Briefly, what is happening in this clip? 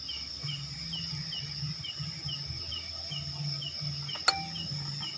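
Night insects: a steady high-pitched drone with a fast, even train of cricket chirps beneath it, broken by a few faint clicks.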